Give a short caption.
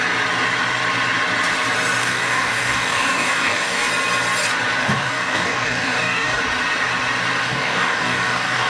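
Electric band saw running with a steady whine as it cuts steaks from a frozen grouper.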